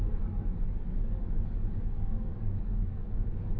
烏日區榮泉里, Taichung City - In the train compartment
In the train compartment, from Chenggong Station to Changhua Station